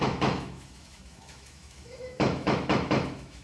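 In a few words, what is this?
hammer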